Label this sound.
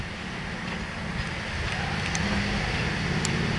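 engine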